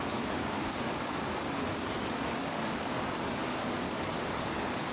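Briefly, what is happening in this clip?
PE protective film coating machine running: a steady rushing noise with a faint hum under it.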